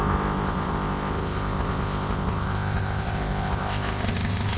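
Small engine of a three-wheeled motocarro (cargo three-wheeler) running steadily as the vehicle moves slowly past on gravel. Its pulsing gets more distinct from about three and a half seconds in, as it comes close.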